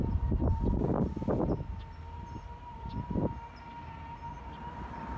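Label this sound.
wind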